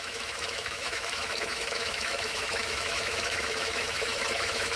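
Water pouring over rocks into a foamy pool, a steady gurgling wash that grows slowly louder.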